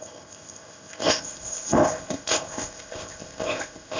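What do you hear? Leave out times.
A chuck key turning in a 5-inch three-jaw lathe chuck to open its jaws, giving a string of short metal clicks and knocks at uneven spacing.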